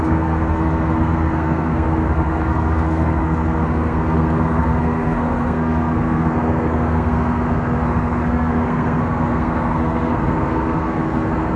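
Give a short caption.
Steady cabin noise of a twin-engine jet airliner in cruise flight: a constant rush of airflow with a low, even engine hum, heard from inside the passenger cabin.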